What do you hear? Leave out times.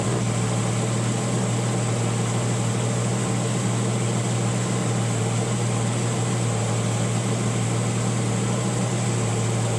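Race car engine of a NASCAR Xfinity Series Toyota GR Supra running steadily at a fast idle.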